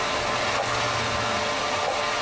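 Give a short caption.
ENCAD NovaJet 750 wide-format inkjet printer printing: a steady mechanical whine.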